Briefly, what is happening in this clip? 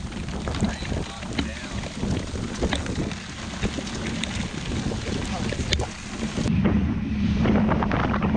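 Strong wind buffeting the microphone and choppy waves slapping the hull of a small boat in rough sea.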